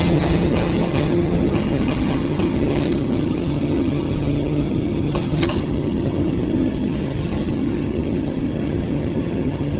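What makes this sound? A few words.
train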